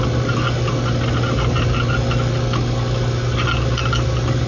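Light metallic clicks and ticks of a bolt and nut being handled and fitted to a filter-drier shell's end cap, over a steady low hum.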